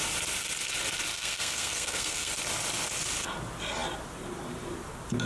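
Hot oil poured onto ground chili and toasted sesame seeds, sizzling with a steady hiss that fades after about three seconds. Then a metal spoon stirs the chili oil, ticking faintly against the ceramic bowl.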